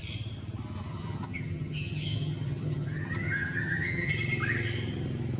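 A small motorcycle engine running nearby, its low pulsing rumble growing louder and holding steady. A few short high chirps sit over it, with one longer gliding call about halfway through.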